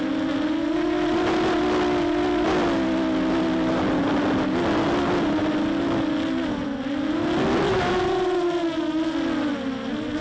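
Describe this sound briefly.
Mini Mamba mini FPV quadcopter in flight, heard from a camera mounted on the quad.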